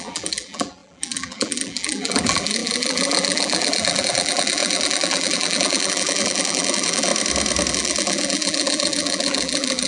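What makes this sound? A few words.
model engine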